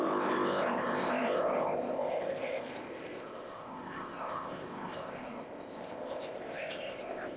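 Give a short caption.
Racing motorcycles going round the circuit, engine pitch climbing through the gears and dropping back at each shift.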